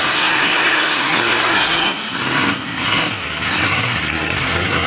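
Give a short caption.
Mud-racing pickup truck's engine running hard at a steady, high pitch.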